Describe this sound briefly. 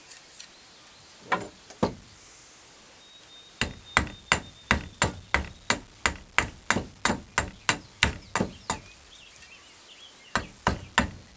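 Small hewing hatchet chopping into a wooden snath grip.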